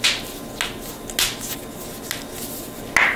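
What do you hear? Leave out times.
Knuckles cracked by pressing interlaced fingers: a string of about twenty sharp, irregularly spaced pops.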